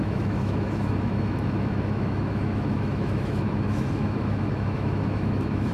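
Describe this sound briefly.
A steady low mechanical hum with an even level, with a few faint short ticks of a knife against a plastic cutting board while fish fillets are sliced.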